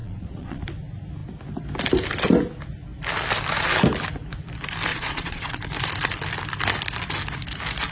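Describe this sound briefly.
Plastic packaging crinkling and rustling in irregular bursts as sneakers and a clear bag of spare laces are handled in a shoebox, with a few sharp knocks standing out as the loudest moments.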